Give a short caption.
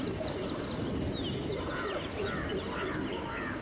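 Dawn chorus of many birds calling and chirping.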